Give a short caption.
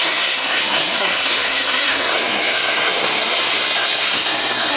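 Twin-engine Boeing 777-300 jet passing low overhead on final approach, gear down.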